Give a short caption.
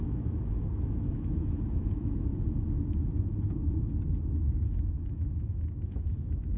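Inside a moving car: a steady low rumble of engine and tyre road noise while driving.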